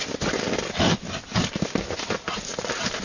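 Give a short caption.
Hand ice auger boring through thick lake or river ice.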